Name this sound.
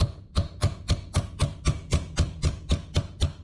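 hammer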